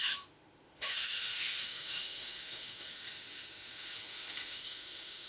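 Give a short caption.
Spatula scraping under a wheat rava dosa on an iron tawa in a quick series of strokes. After a brief break, the flipped dosa sizzles on the hot tawa, starting suddenly and slowly fading.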